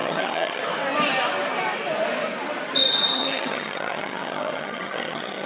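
Crowd voices in a basketball gymnasium with a basketball bouncing on the hardwood. About two and a half seconds in comes a short, loud, high-pitched referee's whistle.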